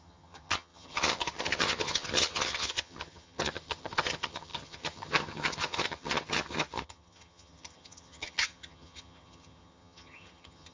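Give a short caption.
Kitchen food-prep handling sounds: clinks and knocks of a glass bowl and utensils on a stone countertop, and the rapid whirring rattle of a pull-cord hand chopper mincing vegetables.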